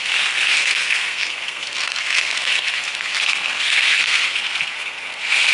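Grass and dry fallen leaves rustling close to the microphone as a hand and the camera push through the undergrowth, in irregular swells with a few small crackles.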